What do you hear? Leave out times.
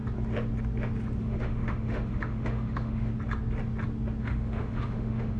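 A person biting into and chewing a fried chicken sandwich close to the microphone: a steady run of small, wet chewing clicks.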